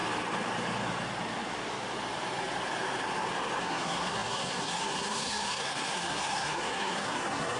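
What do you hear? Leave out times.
Class 390 Pendolino electric train passing along the platform, a steady rumble of wheels on rail.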